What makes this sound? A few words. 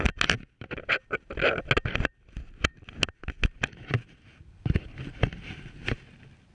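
skis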